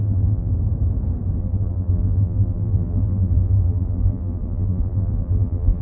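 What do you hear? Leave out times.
A low steady rumble.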